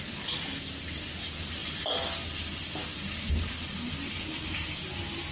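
Vegetables sizzling in a wok while a metal spatula stirs them, with a few sharp clanks of spatula on wok, the loudest about one and a half seconds in, and a dull thump about three seconds in.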